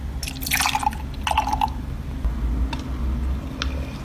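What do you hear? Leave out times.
Milk being poured into an electric milk frother.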